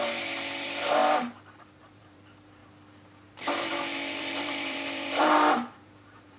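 Hand-held stick blender run in short pulses in a bucket of oil-and-lye soap batter, mixing it toward trace. It runs and cuts off about one and a half seconds in, then runs again for about two seconds from the middle, each pulse briefly louder just before it stops.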